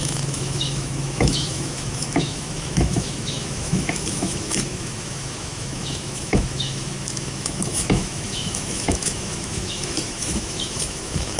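Crochet hook and t-shirt yarn working single crochet stitches: soft, irregular small clicks and taps as the hook pulls yarn through, with a faint low hum behind that stops about two thirds of the way in.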